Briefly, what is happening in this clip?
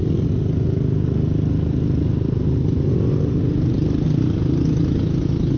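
A motorcycle engine running steadily while riding along a road, mixed with a dense low rumble of wind and road noise.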